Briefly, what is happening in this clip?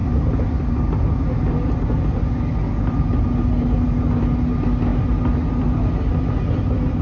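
Inside an Alstom NS-16 rubber-tyred metro car running between stations.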